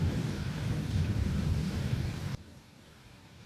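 Thunder rumbling over rain for about three seconds, then cutting off suddenly, leaving a steady hiss of rain.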